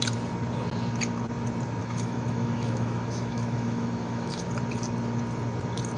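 Close-up eating sounds: a man chewing rice and curry, with soft wet mouth noises and a few short clicks as his fingers mix food on a steel plate. A steady low hum runs underneath.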